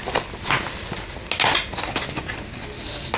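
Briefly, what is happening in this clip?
Cardboard product boxes being handled and an end flap pulled open.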